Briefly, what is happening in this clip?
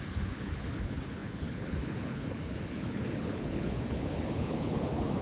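Ocean surf breaking, with wind buffeting the microphone.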